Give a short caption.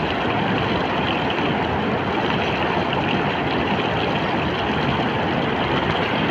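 Shallow river running over stones and gravel, a steady rushing of water.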